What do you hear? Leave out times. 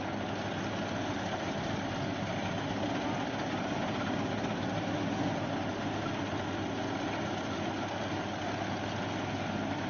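WD102PRO rice combine harvester running steadily while cutting and threshing rice, its engine and machinery making a loud, constant sound with no change in pace.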